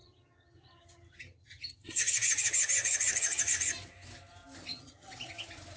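Soft, short peeping calls from a nest of king quails. About one and a half seconds in they are broken by a loud, rapid buzzing trill that lasts nearly two seconds, and then the soft peeping goes on.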